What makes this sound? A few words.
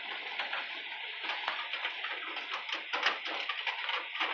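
rain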